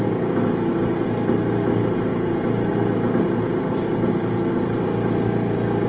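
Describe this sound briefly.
Steady machine hum made of several held low tones.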